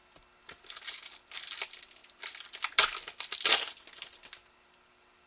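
A Panini Prizm basketball card pack's wrapper being torn open and crinkled by hand: crackling from about half a second in until near the end, with two louder sharp crackles past the middle.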